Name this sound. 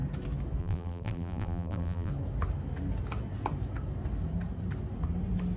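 clicks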